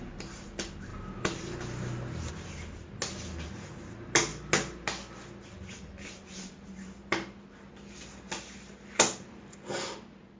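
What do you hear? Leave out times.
Scattered small clicks, taps and scrapes of objects being handled over a faint steady hum.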